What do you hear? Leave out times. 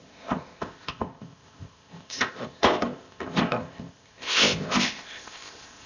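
Porsche door handle being pushed into and worked in the handle opening of a Mk2 Volkswagen GTI door: repeated clicks, knocks and scraping of the handle against the door. It binds, being a little too wide to seat.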